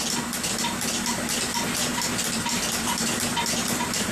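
Mechanical clock ticking steadily with evenly spaced ticks, over a faint steady hum.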